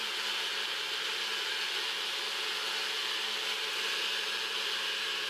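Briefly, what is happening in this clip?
NutriBullet personal blender blending a protein shake: a few clicks as the cup is seated on the base.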